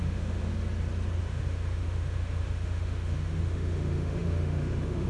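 Swapped-in Toyota Land Cruiser turbo-diesel engine idling, heard from inside the cab as a steady low rumble.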